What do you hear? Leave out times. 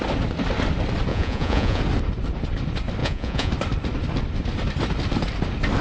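Railway carriage running along the line, heard from an open window: a steady low rumble of wheels on track.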